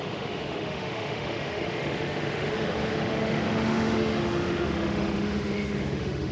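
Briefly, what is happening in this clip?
GAZ-66 off-road truck engine running under way, its pitch rising and falling as it revs and pulls.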